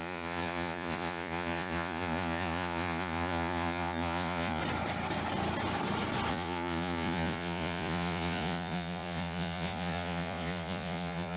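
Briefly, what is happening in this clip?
Allen Scythe's Villiers 11C single-cylinder two-stroke engine starting from cold.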